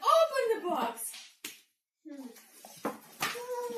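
A toddler's excited voice and a woman's voice. A few light knocks and handling noises follow as a small box is opened and picture cards are taken out.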